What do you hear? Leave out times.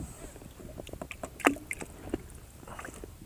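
Light knocks and clicks aboard a small fishing boat, scattered and irregular.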